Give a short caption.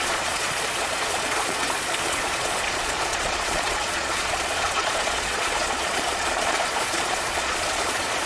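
Shallow mountain stream flowing fast over and between boulders.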